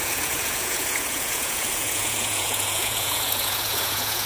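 Water running steadily over rocks in a small backyard stream, an even rushing trickle.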